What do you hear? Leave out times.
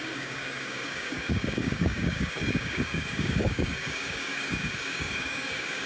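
Electric hand mixer running steadily with a motor whine, its beaters whipping a cream and condensed-milk mixture in a ceramic bowl.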